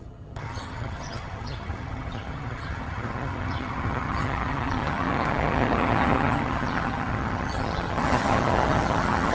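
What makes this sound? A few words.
dumpster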